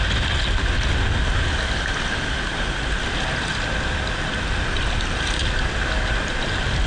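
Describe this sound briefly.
Water lapping and gurgling against a float tube as it moves through calm harbor water, over a steady low rumble.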